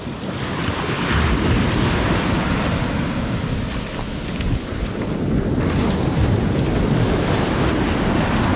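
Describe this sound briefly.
Ocean surf breaking on a beach.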